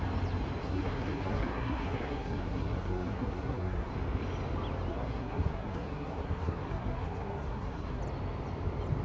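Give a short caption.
Rail service train running with a steady low rumble that slowly fades away.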